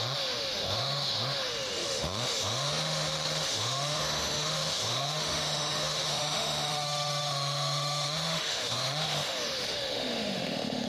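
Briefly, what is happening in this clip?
New West 628 two-stroke chainsaw cutting through branches of a felled tree, the engine revving up and dropping back again and again, with a few longer stretches held at full throttle.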